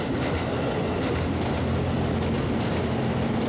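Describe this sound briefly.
JR West Series 87 Twilight Express Mizukaze diesel-electric train passing close by, with a steady low engine drone and wheels clacking over the rail joints.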